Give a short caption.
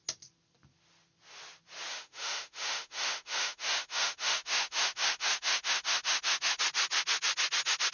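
A white noise riser chopped into rhythmic pulses by an Auto Pan LFO working as a ducking effect.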